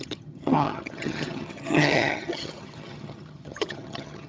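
Water sloshing and splashing at the side of a kayak, with the biggest splash about two seconds in and a sharp click near the end.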